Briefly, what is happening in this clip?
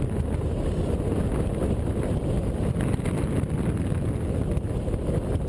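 Wind rushing over the microphone of a camera mounted on a hang glider's wing in flight: a steady, loud, low rumble of airflow noise.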